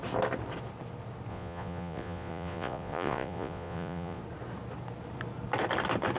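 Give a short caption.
Tarot cards being riffle-shuffled by hand.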